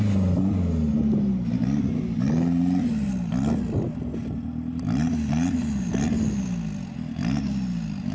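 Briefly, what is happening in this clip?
Off-road buggy engines revving hard again and again, the pitch climbing and falling with each blip of the throttle as the buggies claw up steep loose slopes.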